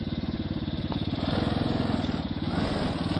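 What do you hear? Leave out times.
Small engine of a mini Jeep-style off-road kart running hard under load as it climbs a muddy slope. Its note shifts up and down several times and grows slightly louder.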